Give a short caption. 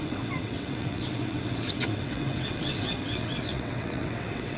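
Indian ringneck and Alexandrine parakeets giving short, scattered high chirps.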